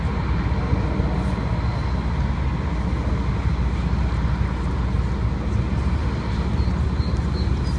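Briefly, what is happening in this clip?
Steady low rumble of road traffic.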